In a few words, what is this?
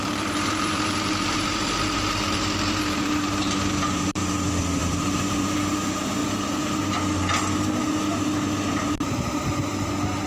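excavator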